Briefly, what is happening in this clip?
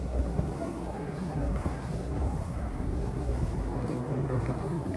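A steady, engine-like drone: a low rumble with a held, slightly wavering hum over it.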